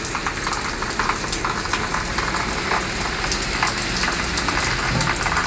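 Wet falling snow pattering on surfaces: a steady hiss scattered with many small ticks and drips.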